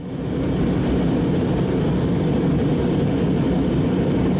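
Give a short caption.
Steady cabin noise of a jet airliner in flight, the engine and airflow noise heard from inside the cabin.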